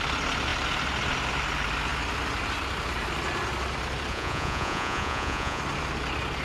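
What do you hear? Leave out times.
Heavy truck engine running steadily with a constant deep hum, as an articulated lorry drives slowly past.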